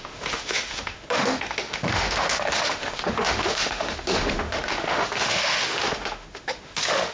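Clear plastic packaging crinkling and rustling in irregular loud bursts as coiled welding leads are pulled out of their bag.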